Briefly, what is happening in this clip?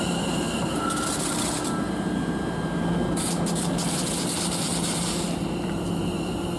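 Class 720 Aventra electric multiple unit running along the platform, a steady electric hum and whine over wheel-on-rail noise.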